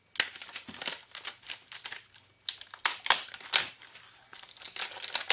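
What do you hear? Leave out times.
Plastic packaging crinkling and rustling in the hands as a new chainsaw cylinder and piston are unwrapped.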